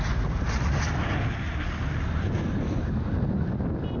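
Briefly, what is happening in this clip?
Steady wind rumble on the microphone over street traffic noise from moving cars and motorbikes.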